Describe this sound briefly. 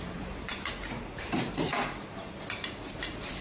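Serving spoon and plate clinking and knocking against stainless-steel food trays as rice is scooped and plated.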